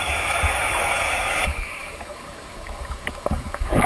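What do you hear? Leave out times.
Scuba diver breathing slowly through a regulator underwater.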